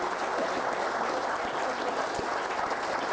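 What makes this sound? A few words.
applause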